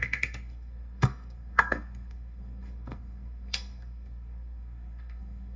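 Plastic skincare bottles handled at a bathroom sink: a quick run of about five clicks, like a foaming cleanser pump being worked, then a few single sharp clicks and taps of caps and bottles, over a low steady hum that stops near the end.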